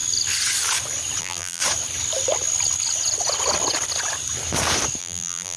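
Crickets chirping in steady pulses over a constant high insect trill, with short bursts of rustling and splashing as a snake is wrestled out of a bush on the end of metal snake tongs. The loudest is a sharp swish about four and a half seconds in.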